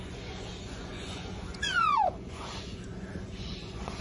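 A pet otter gives one short, high squeak that falls sharply in pitch, about two seconds in, while it bites and chews a person's finger.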